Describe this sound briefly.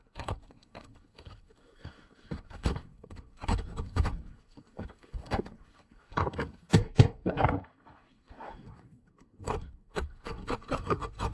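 Chisel cutting out a groove in a wooden board.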